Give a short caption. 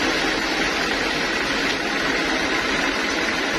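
Band sawmill machinery running steadily while the log is being set, not cutting: an even, constant noise with a steady high whine.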